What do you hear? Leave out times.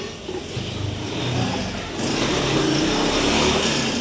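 A motor vehicle engine running and passing close by in the street.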